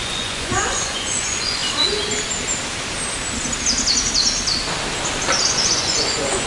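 Small birds chirping and twittering faintly in short high calls over a quiet background hiss, busiest in the second half, with a soft knock about half a second in.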